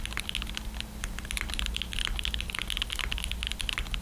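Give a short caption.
Fast, continuous typing on a TKC Portico mechanical keyboard fitted with silicone case dampening, lubed and filmed EverGlide Water King linear switches and ePBT PBT keycaps. The keystrokes run in a dense stream, broken by three short pauses.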